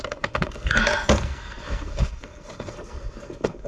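Rustling and scraping with scattered sharp clicks as a fiber drop cable is tugged by hand through a conduit, with a couple of louder scrapes about half a second in.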